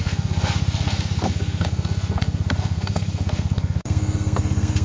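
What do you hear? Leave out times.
A small motor runs steadily with a fast, even low pulsing, over scattered light clicks and rustles.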